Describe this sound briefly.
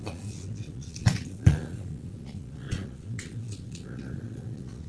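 Carving knife slicing basswood by hand: faint, irregular small clicks and snicks as shavings are cut.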